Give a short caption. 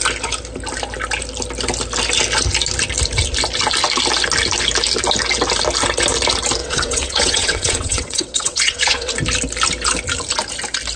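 Chicken stock pouring from a carton in a steady stream into a pot of raw beef, splashing onto the meat and into the broth pooling around it.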